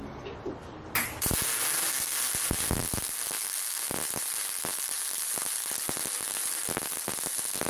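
Electric arc welding on a square-tube steel trailer frame: a steady crackling sizzle with frequent sharp pops. The arc strikes about a second in and keeps going as one continuous weld.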